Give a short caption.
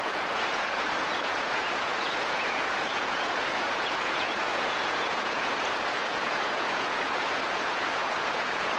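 Mountain creek flowing: a steady rush of water with faint, brief splashes over it.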